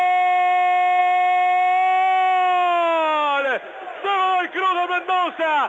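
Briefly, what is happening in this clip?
Argentine radio football commentator's long goal cry.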